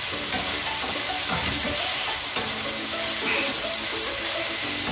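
Marinated pork sizzling in a nonstick frying pan as a wooden spatula stirs and scrapes through it, with a few sharp taps of the spatula. The last of the cooking liquid is being cooked off so the meat starts to fry.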